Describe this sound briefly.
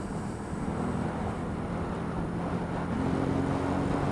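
Wind noise from an open helmet vent, picked up by a mic inside the helmet, over the Kymco K-Pipe 125's single-cylinder engine pulling the bike along at road speed.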